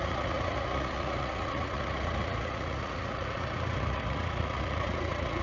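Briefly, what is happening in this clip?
Case IH MXU100 tractor's 4.5-litre four-cylinder turbo diesel idling steadily.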